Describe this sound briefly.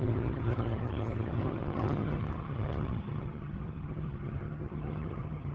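Jet aircraft engine noise.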